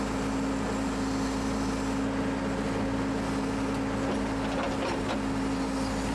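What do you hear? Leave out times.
Case 580L backhoe's turbocharged four-cylinder Cummins diesel running steadily at working throttle, with hydraulic whine, while the backhoe bucket digs mud.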